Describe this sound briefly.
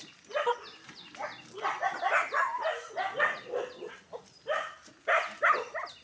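A pack of kennelled street dogs barking and yelping over one another.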